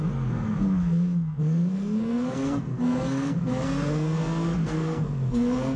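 Mercedes-Benz C280 (W202) engine with its exhaust open from the catalytic converter back, heard from inside the stripped cabin while the car is drifted. The revs climb and fall again and again, with a few brief sharp throttle lifts.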